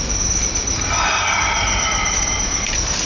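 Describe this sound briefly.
Night insects, crickets chirring steadily at a high pitch.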